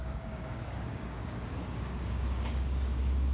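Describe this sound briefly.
Road traffic on a wet bridge carriageway: cars going by one after another with tyre hiss on the wet asphalt, swelling and fading as each passes, over a steady low rumble.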